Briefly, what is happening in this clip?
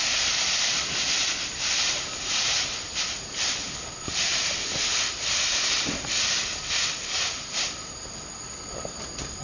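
Dry straw rustling and crackling in repeated bursts as armfuls are dropped and spread by hand over soil.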